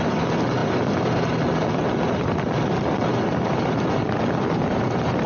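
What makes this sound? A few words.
ATV engine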